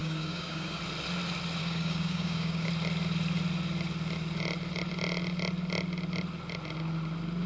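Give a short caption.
Mercedes-Benz 230GE G-Wagen's four-cylinder petrol engine running steadily as it drives over a muddy, waterlogged off-road track.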